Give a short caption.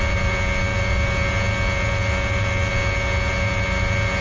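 Steady electrical hum with constant high tones on the helicopter's radio and intercom audio between transmissions.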